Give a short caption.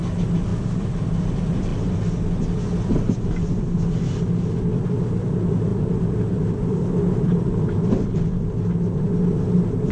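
Steady low tyre and road rumble inside the cabin of a moving Tesla Model 3. The car is electric, so there is no engine sound, only the tyres on the road.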